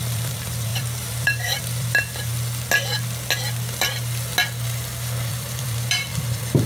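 Onion, shallots, thyme and celery sizzling in hot oil in a pot, a steady hiss. From about a second in come about eight sharp taps against the pot, roughly one every half to three-quarters of a second.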